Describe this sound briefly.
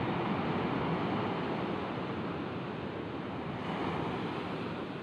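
Surf breaking on a sandy beach.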